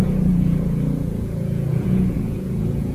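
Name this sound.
road traffic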